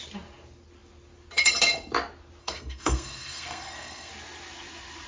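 Small hard objects clinking and rattling with a bright metallic ring about one to two seconds in, then a single knock, after which a water tap runs steadily into a sink.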